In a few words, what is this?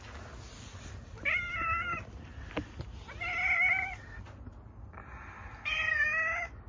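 cat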